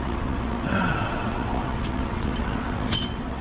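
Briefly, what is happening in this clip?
Scattered sharp metallic clinks of hand tools being handled and set down, over a steady low hum.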